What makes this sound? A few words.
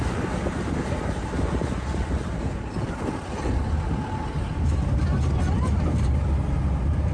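jeep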